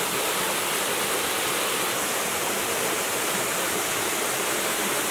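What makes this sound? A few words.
stream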